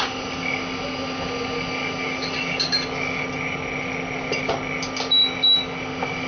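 Havells induction cooktop running with a steady electrical hum and a thin high whine, heating oil in a pan. Near the end, two short high beeps from its touch buttons being pressed.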